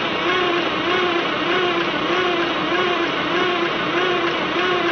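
Cummins 400 Big Cam IV inline-six diesel being cranked on its starter motor without firing. The starter whine rises and falls in an even rhythm, a little under twice a second, as each cylinder comes up on compression.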